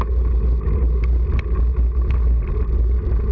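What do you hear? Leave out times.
Mountain bike ride through a wet concrete storm water drain, heard on a bike-mounted GoPro: a loud, steady rumble of wind and vibration on the camera, with tyres running through shallow water and scattered sharp knocks and rattles.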